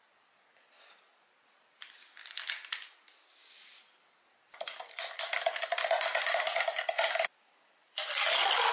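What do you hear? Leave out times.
A metal spoon stirring a drink in a glass, clinking rapidly against the sides in several bursts, with a ringing glass tone in the longest one. Scattered lighter clinks of utensils and plates follow.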